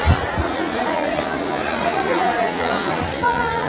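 Indistinct chatter of many people talking at once in a large room, with two short low knocks in the first second.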